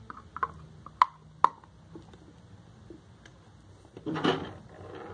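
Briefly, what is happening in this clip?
Terminal-box cover of a Pedrollo PKm 60 water pump being fitted onto the motor housing by hand.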